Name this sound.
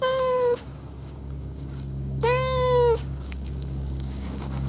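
cat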